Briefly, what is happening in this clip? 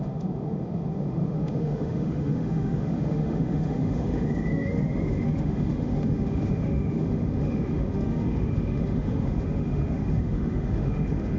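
Airbus A319 engines heard from inside the cabin: a steady hum while lined up on the runway.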